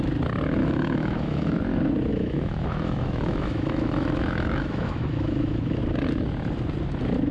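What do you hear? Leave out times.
KTM EXC 250 F single-cylinder four-stroke enduro motorcycle engine running under riding load.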